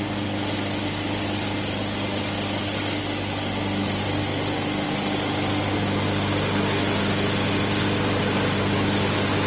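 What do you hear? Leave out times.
A 28-year-old Snapper Hi-Vac commercial walk-behind mower's 4-horsepower Wisconsin Robin engine running at a steady speed while mowing.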